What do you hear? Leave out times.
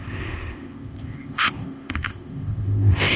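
A handheld camera being moved about in a wooden chicken coop: a low rumble, rustling, and several sharp clicks and knocks.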